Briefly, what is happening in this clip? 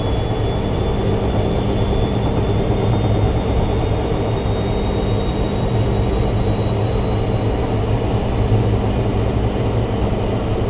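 Bosch front-loading washing machine spinning up: the drum rumbles steadily while the motor whine climbs slowly and evenly in pitch as the spin speed rises.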